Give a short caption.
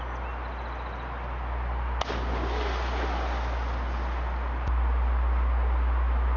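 A person dropping feet-first from a high bridge into a river.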